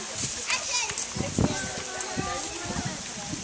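Background chatter of several people's voices, children's among them, talking at once and not close to the microphone.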